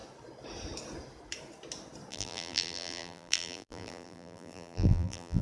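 Kitchen knife cutting through steamed dhokla and scraping against the steel thali beneath: a string of light scrapes and clicks, with a few dull thumps about four and a half seconds in.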